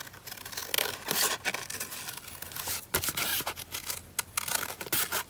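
Scissors cutting through a paper envelope flap: a run of irregular snips and scrapes with some paper rustling.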